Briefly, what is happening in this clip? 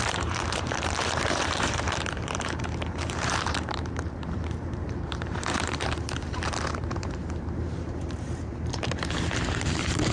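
Clear plastic bag crinkling in irregular bursts as a bread roll is handled and eaten from it, over a steady low hum.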